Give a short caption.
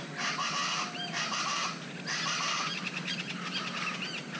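Plain chachalacas calling in bouts of harsh, repeated calls.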